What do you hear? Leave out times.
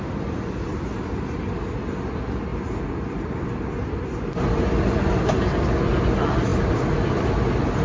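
Airliner cabin noise in flight.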